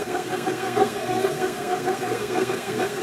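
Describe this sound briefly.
KitchenAid stand mixer motor running steadily with its paddle churning a bowl of ground pork sausage mix, a constant machine hum.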